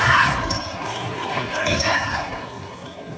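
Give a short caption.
Live indoor basketball play: a basketball bouncing and knocking on a hardwood gym floor, mixed with players and spectators calling out, echoing in the hall.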